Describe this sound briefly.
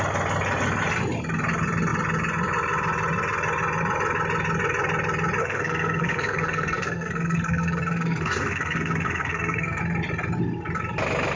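Diesel engine of a Euro 42 Plus tractor running steadily at low speed while pulling a potato planter through the field.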